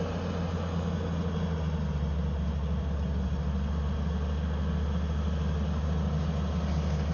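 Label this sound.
diesel engine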